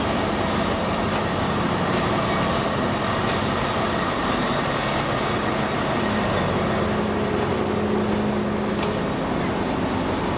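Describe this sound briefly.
State Railway of Thailand passenger train being pushed backwards slowly into the station, carriages first.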